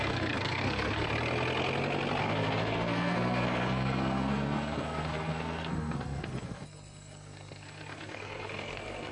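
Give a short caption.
Vintage open car's engine running as the car drives off, its note drifting slowly higher over a broad noisy wash.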